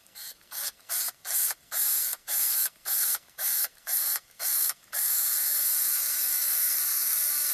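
Cordless drill boring into a birch log: about ten short trigger pulses, the motor whining up to speed each time, then a steady run of about three seconds.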